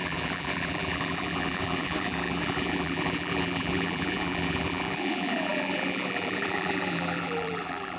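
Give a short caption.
Homemade Brayton-cycle jet engine built around a turbocharger, running loudly.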